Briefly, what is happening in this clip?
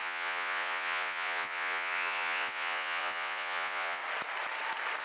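Concert audience applauding, many hands clapping steadily.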